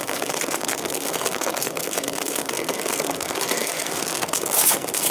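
Small plastic clicks and rattles of a RAM stick being worked in and out of a motherboard memory slot, with a louder scraping click about four and a half seconds in.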